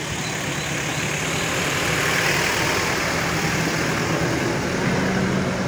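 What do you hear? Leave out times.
Road vehicles going by.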